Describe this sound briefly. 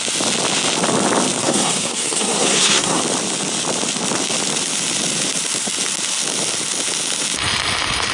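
Stick (arc) welding: the arc between a hand-held electrode rod and the workpiece crackles steadily as a bead is run.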